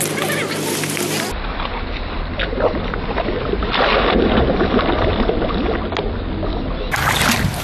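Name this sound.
water splash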